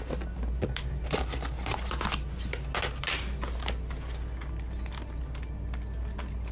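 Crinkling and crackling of a plastic takeout container and paper liner being handled, with dense sharp crackles over the first four seconds, then softer rustling as shredded cheese is tipped out and spread by hand.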